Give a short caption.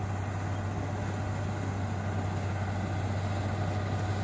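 Komatsu D85EX crawler dozer's diesel engine running steadily under load as the dozer pushes earth and rock with its blade.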